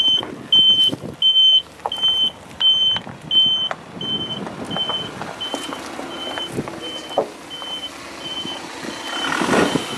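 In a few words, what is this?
reversing alarm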